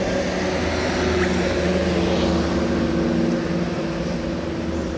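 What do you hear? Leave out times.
Motor vehicles passing on a road, with engine hum and tyre noise.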